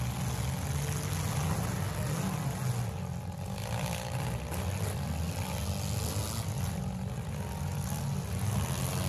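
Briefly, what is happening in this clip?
Several demolition derby compact cars' engines running hard and revving up and down together, unmuffled, with occasional crunching hits as cars ram each other.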